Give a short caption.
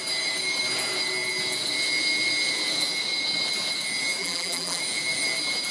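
Electroacoustic sound-art drone from a magnet-and-coil installation: several steady, high-pitched tones held over a dense hissing, grinding noise.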